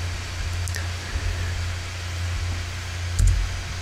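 Computer mouse clicks over a faint steady low hum: a light click about a second in and a louder one about three and a half seconds in.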